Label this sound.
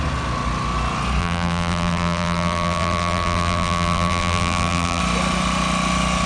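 engine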